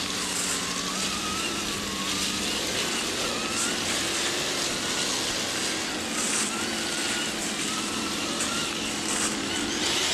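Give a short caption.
Axial SCX10 III 1/10-scale RC crawler's brushless motor and geared drivetrain whining, the pitch rising and falling as the throttle is worked.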